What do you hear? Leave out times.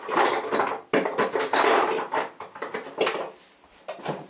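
Kitchen clatter: a run of irregular knocks and rattles of dishes and utensils being handled.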